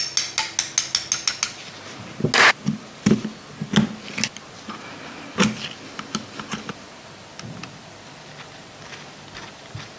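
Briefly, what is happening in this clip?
Scattered clicks and clinks of hand tools and small parts being handled on a workbench during a brake caliper rebuild.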